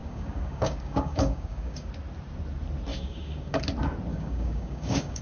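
Scattered light clicks and knocks of a vintage Black and Decker reciprocating saw's metal housing being handled, and a cordless screwdriver being set against its handle screws.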